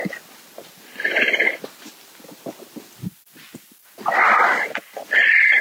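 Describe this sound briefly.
A man's faint, heavy breathing from exertion during a single-leg deadlift with knee drive: short, breathy puffs in quick runs.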